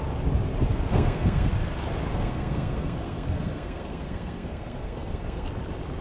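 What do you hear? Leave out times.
Road traffic: vehicles passing over a steady low rumble.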